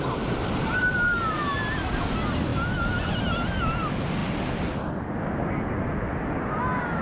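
Ocean surf with wind buffeting the microphone, a loud, steady rush. Faint high gliding calls sound over it in the first half and again near the end.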